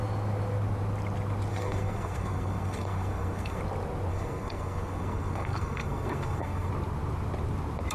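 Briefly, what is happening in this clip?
Steady low rumble of wind on the microphone.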